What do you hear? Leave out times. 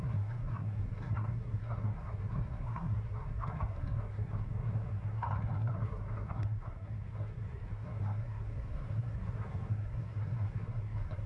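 A vehicle driving along a gravel dirt road: a steady low engine and road rumble, with frequent short knocks and rattles from the rough surface.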